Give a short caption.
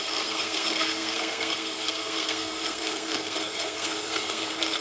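Bullet-style personal blender switching on sharply and running steadily, grinding mint and coriander leaves, green chilli, ginger, ice and a little water into a paste.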